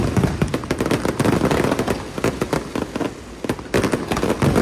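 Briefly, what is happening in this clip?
Fireworks display going off: rapid, overlapping bangs and crackling from many aerial shells, coming in waves.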